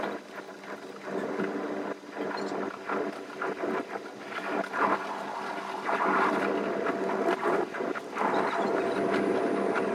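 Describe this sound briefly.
Electric limited express train running on the rails, heard from on board with the playback sped up: a steady running hum with a thick patter of wheel and rail clicks.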